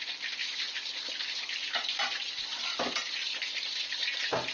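Shrimp coated in cornstarch-and-flour batter deep-frying in a wok of hot oil: a steady sizzle of bubbling oil, thick with crackling, and a few louder pops.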